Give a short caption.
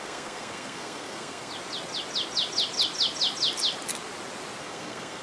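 Steady rush of river water pouring over a dam weir.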